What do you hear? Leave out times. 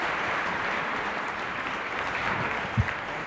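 Audience applauding.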